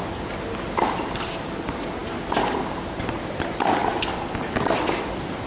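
Tennis rally: a ball struck back and forth by rackets, with about five sharp pocks, one every second and a quarter or so.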